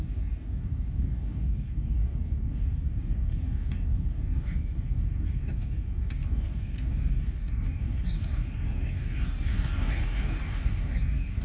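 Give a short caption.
Steady low rumble of a car cabin on the move, engine and road noise.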